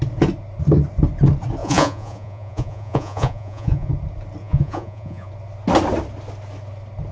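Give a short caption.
Cardboard trading-card hobby box and its packaging being handled and opened on a tabletop: irregular knocks, taps and scrapes.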